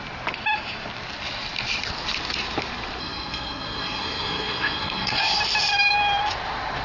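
Domestic cat chattering at a bird through a window screen: a short chirp about half a second in, a few soft clicks, then one longer meow-like call of about a second past the middle.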